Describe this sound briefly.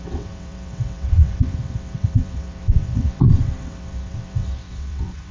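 Steady electrical mains hum on the church microphone line.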